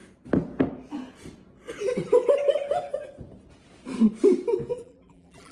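Two people laughing hard, with sudden sharp outbursts about half a second in and longer laughing spells after, one of them spluttering through a mouthful of juice he can't swallow.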